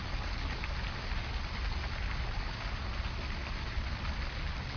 Washington DC, Dupont Circle, Dupont Circle Fountain
USA, Virginia, Washington DC, Fountain, Binaural